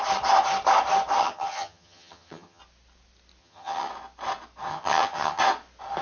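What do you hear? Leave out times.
Backsaw cutting a poplar board by hand.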